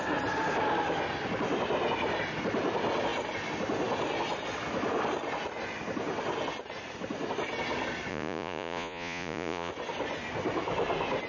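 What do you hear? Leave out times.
SBB passenger train of single-deck EW IV coaches hauled by a red Re 460 electric locomotive passing close by.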